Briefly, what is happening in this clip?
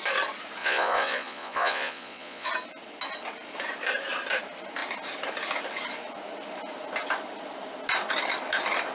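Metal spatula scraping and tapping around a frying pan, stirring chopped ginger frying in oil, with a faint sizzle underneath.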